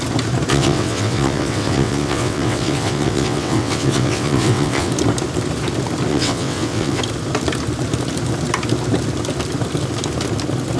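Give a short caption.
Steady low background noise with scattered soft clicks and light crackles.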